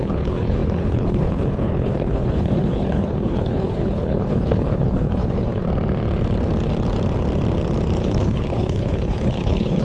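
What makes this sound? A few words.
minibike engine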